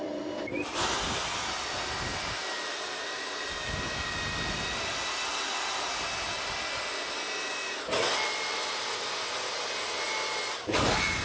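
Power sanding a hollow wooden vessel spinning on a lathe: a drill-driven sanding disc is held against the turning wood, making a steady abrasive hiss over the drill's whine. It starts about half a second in and breaks off abruptly twice.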